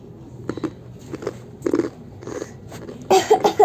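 Crunchy snack chips being bitten and chewed, with scattered sharp crunches. Near the end, a short loud burst of coughing.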